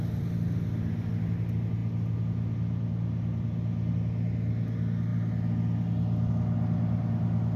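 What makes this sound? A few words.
truck engine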